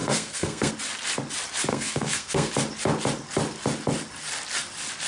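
A plastic-gloved hand pressing oiled spaghetti down into a glass baking dish: a run of soft, irregular taps and squelches, two or three a second, thinning out near the end.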